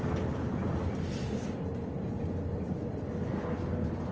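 Interior noise of a MAZ 105 articulated city bus on the move: a steady rumble of engine and tyres with a faint steady whine. Traffic hisses past outside, most clearly about one and a half seconds in.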